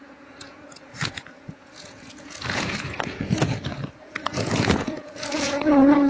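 Asian honeybees (Apis cerana) buzzing in a steady hum, at first faint with a few clicks. About two and a half seconds in, loud rustling and handling noise joins the buzzing, and the sound cuts off suddenly near the end.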